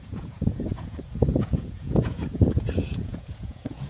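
Horse's hoofbeats on sand arena footing at the canter: a run of dull, irregular thuds as it comes up to a vertical jump and takes off over it near the end.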